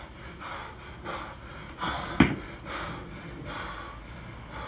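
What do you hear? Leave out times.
Hard, rhythmic breathing with forceful gasps and snorts from a lifter deep into a long set of 24 kg kettlebell jerks.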